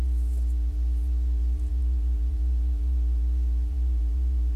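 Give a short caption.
Steady low electrical hum from the recording setup.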